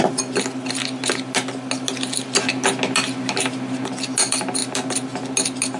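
A metal spoon stirring dry cornmeal and flour in a glass bowl, clinking and tapping irregularly against the glass over a faint steady hum.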